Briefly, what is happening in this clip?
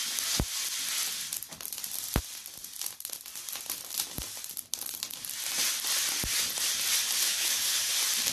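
Dry grain rustling and crackling in a hot iron pan as it is stirred and roasted over a wood fire, in long stretches of dense hiss with a few sharp clicks.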